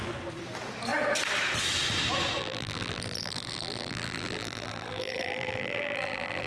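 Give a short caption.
A basketball game in a gymnasium: the ball bouncing on the hardwood court and players calling out to each other, echoing in the hall.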